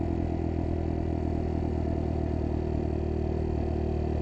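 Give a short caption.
Honda CRF230F's single-cylinder four-stroke engine running at a steady speed under way, its pitch holding nearly constant.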